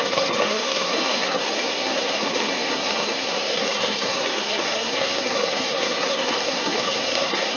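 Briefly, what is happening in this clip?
Small metal lathe running with a steady hum while turning a compressor piston.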